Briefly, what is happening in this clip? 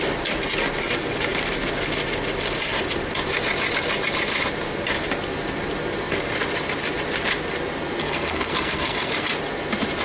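Cloth scrubbing back and forth over a soldered circuit board to clean it up after soldering: several bursts of fast, rough rubbing strokes.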